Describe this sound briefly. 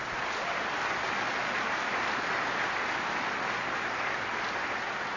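Audience applauding.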